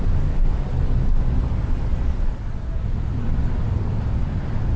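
Wind noise on the camera's microphone, an uneven low rumble, over cars passing on a wet street.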